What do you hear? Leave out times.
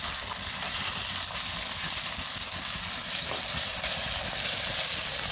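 A few light clicks as an egg is cracked.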